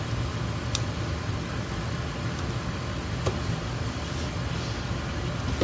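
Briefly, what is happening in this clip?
Steady low background hum, with a few faint ticks and light rustles from planner stickers being handled and pressed onto paper pages.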